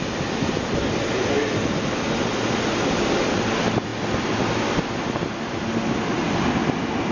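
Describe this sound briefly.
R160 subway train running, heard from inside the car: a loud, steady rushing roar of wheels and air.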